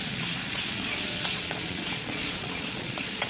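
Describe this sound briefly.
Raw mango pieces sizzling in a hot oil tempering in a kadhai, stirred with a metal ladle that scrapes and clicks against the pan many times.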